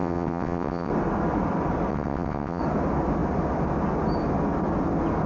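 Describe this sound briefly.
Tupolev Tu-204 airliner on final approach, its jet engines a steady, even rumble from a distance.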